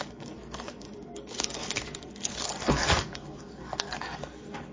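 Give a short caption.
Paper being handled and crinkled close to the microphone, in several short irregular bursts.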